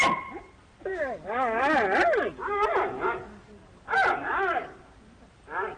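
Giant panda calling: a sharp, short call right at the start, then a series of long whining bleats that waver up and down in pitch.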